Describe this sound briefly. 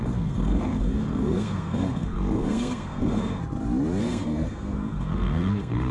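Dirt bike engine revving up and down under race throttle, heard from the bike being ridden.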